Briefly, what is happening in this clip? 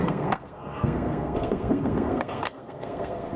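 Skateboard wheels rolling on concrete, with several sharp clacks as the board is popped and lands.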